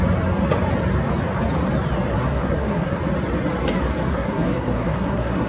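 Steady low hum of distant city traffic, with short high bird chirps now and then.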